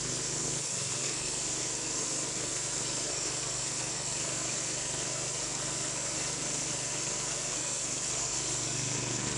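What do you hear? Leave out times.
Harbor Freight Predator 212cc single-cylinder engine running, belt-driving a military air compressor's two-cylinder pump.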